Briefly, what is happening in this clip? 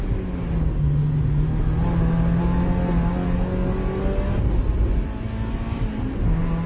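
Race car engine running hard under load, heard from inside the stripped cockpit along with rumble and wind noise.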